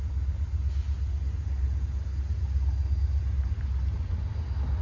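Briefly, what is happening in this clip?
Diesel locomotives of an approaching train: a steady low rumble.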